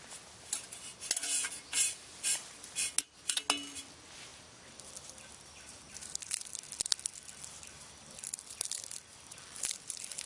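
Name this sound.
forest ambience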